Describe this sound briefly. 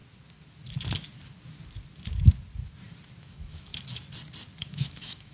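Handling noise.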